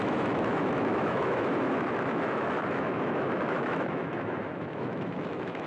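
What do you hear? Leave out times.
An explosion in a film soundtrack.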